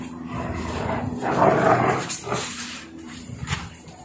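Dog growling while pulling on a rope tug toy in play, loudest about halfway through, with a few short knocks near the end.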